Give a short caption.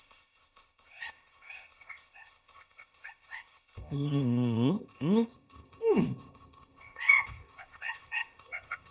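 Crickets chirping in a steady, rapid pulse.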